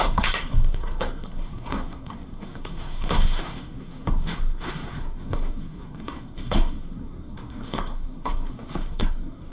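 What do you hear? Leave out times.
Cardboard trading-card boxes and cards handled by hand.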